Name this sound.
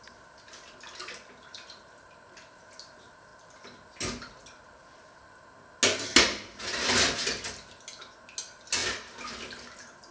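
kitchen sink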